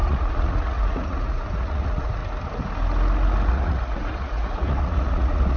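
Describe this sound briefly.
Heavy diesel engine running steadily.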